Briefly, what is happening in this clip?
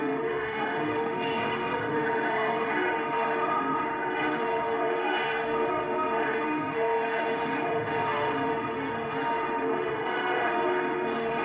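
A four-bell peal of Grassmayr-cast church bells, tuned B♭, E♭, G♭ and A♭, ringing together in a continuous, overlapping peal with strikes coming steadily throughout. It is the ringing that calls the faithful to Mass.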